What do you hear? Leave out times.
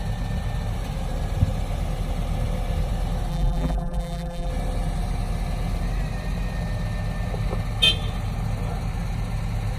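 Heavy diesel engine idling steadily.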